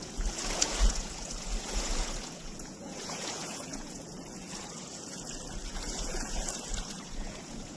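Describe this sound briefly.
Small lake waves lapping faintly on a cobble shore, a steady wash of water.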